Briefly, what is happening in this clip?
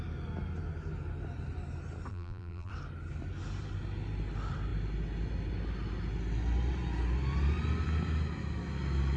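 Deutz-Fahr Agrotron 6180 tractor's six-cylinder diesel engine running as the tractor drives about.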